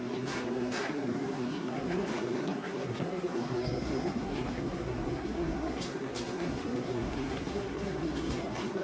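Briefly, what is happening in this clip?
A steady machine hum of several low tones, with scattered light clicks and taps of handling.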